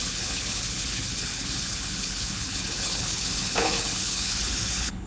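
Hot oil sizzling steadily in a pan as golden-brown bitter gourd (karela) slices deep-fry. The sizzle cuts off abruptly near the end.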